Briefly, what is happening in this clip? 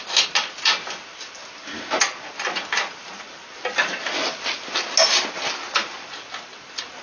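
Scattered metal clinks and clanks as tools and parts are handled on a garden tractor's rear axle and differential housing.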